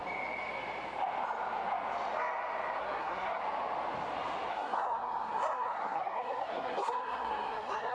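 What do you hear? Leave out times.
Dogs barking and yipping over a steady din of voices in a large indoor arena.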